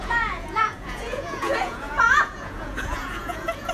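Several children's voices chattering and calling out over one another, with adult voices mixed in.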